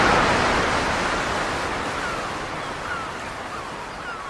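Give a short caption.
Sea surf washing onto a beach, a steady rush of noise that slowly fades away.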